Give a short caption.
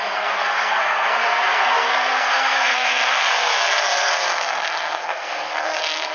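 Pack of mini stock race cars running at racing speed, several engine notes overlapping.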